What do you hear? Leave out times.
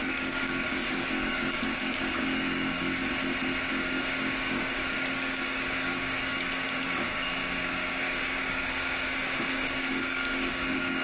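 Anet A8 3D printer printing: its stepper motors whine in pulsing runs that come and go as the print head traces the part, over the steady hum of its cooling fan.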